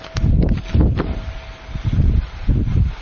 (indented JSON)
{
  "title": "Tour des mineurs, Sainte-Barbe 2011, 15h + tir de bombarde",
  "description": "Sainte-Marie-aux-Mines Echery Sainte-Barbe Bombarde Tour des mineurs",
  "latitude": "48.23",
  "longitude": "7.16",
  "altitude": "432",
  "timezone": "Europe/Paris"
}